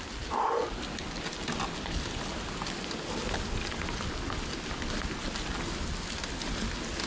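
Bicycle riding noise: tyres rolling with a steady crackly hiss and scattered sharp clicks and ticks, with a short louder rustle about half a second in.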